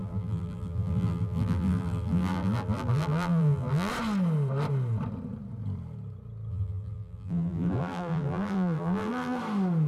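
Ferrari 458 Speciale Aperta's naturally aspirated V8 revved hard at standstill: repeated throttle blips, the pitch rising and falling each time. It eases off for a moment past the middle, then comes a further run of quick blips near the end.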